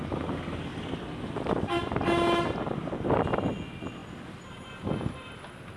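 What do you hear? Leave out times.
Road traffic heard from a moving vehicle: steady engine and road rumble.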